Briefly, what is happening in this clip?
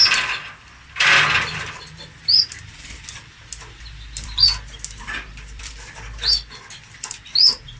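Caged canaries at a nest of chicks: scattered short, high chirps through the whole stretch.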